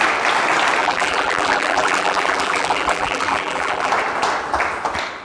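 Audience applauding steadily, thinning out near the end.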